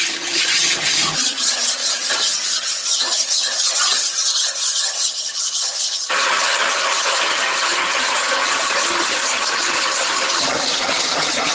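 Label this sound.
sandpaper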